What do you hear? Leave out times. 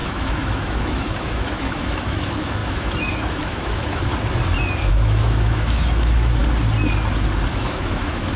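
Birds chirping at a backyard feeder.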